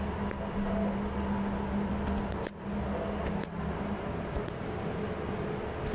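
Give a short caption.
Camera shutter-speed and ISO control dials being turned step by step. Each detent gives a sharp click, at irregular intervals and sometimes two or three in quick succession, over a steady low hum. Each click is one step of the exposure setting.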